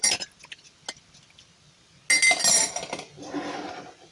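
Glassware and a metal tea strainer clinking: several sharp clinks at the start, a single tick about a second in, and a loud clattering rattle a little past two seconds, followed by a softer scraping sound.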